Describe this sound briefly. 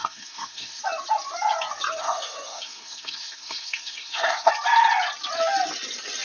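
Corned beef, onion, garlic and tomato sizzling in hot oil in a wok, with a metal spoon stirring and scraping against the pan in many short ticks. A rooster crows now and then in the background.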